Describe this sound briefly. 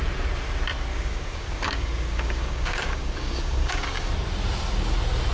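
A kitten batting a ballpoint pen around a wooden desktop: a handful of sharp clicks and taps scattered through, over a steady low rumble.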